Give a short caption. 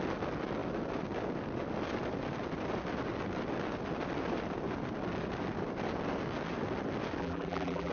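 Steady rush of wind and rolling noise from the Thello EN221 night train running at speed, heard at an open carriage window with wind on the microphone.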